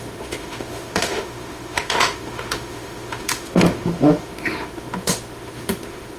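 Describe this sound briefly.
Scattered clicks and knocks from hands handling the record player's changer chassis and wiring as it is lifted up for a look at the motor.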